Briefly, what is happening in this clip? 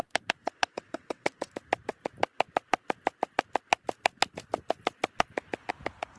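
Meat cleaver chopping chicken fillet into mince on a wooden cutting board.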